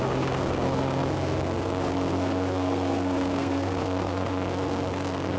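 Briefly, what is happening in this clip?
Light propeller aircraft running alongside another, heard from a wing-mounted camera: a steady engine and propeller drone with a rush of air.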